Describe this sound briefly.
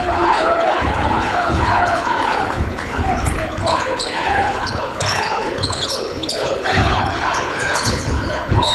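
A basketball being dribbled on a hardwood gym court, with the thuds of the ball heard among many overlapping crowd and player voices in the reverberant gymnasium.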